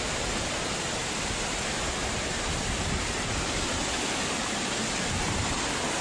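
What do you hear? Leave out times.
Rushing water of a waterfall and the cascading rocky stream below it, a steady, unbroken rush of white water.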